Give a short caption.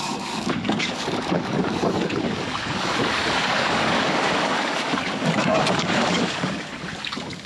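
Water washing against the hull of a small plywood sailing skiff under way, with wind on the microphone.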